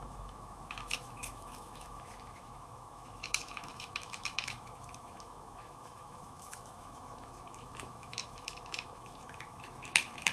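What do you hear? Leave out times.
Siamese cat eating dry kibble from a plate: crunching and chewing, heard as irregular clusters of sharp little clicks.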